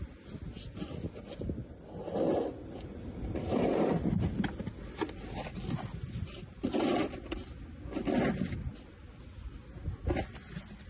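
Plastic snow shovel scraping and scooping snow in a series of strokes, the loudest about two and a half, four, seven and eight and a half seconds in, followed by a few lighter knocks of the blade.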